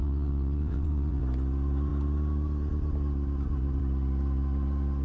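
Honda CBF600 motorcycle's inline-four engine running steadily while riding, its pitch rising a little about one and a half seconds in and then holding.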